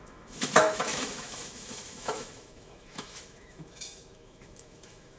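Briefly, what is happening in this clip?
Kitchen clatter of dishes and utensils.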